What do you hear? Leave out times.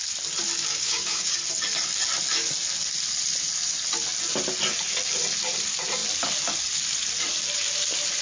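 Sardines sizzling steadily as they shallow-fry in a little oil in a cast-iron pan.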